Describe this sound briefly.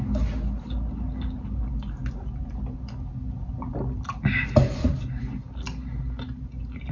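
A person chewing a mouthful of soft cookie, with wet mouth clicks and lip smacks scattered through.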